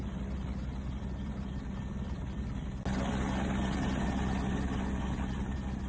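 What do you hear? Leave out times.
Military helicopter's engines and rotor running steadily in flight, heard from inside the cabin at the open side door: a constant low hum under a wide rushing noise.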